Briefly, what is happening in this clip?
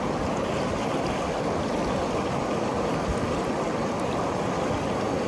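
The Ganges River flowing fast past its bank: a steady, even rush of moving water.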